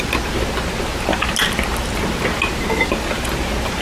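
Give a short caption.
A person chewing a mouthful of soft-steamed asparagus and rice close to the microphone, with irregular wet mouth clicks and smacks.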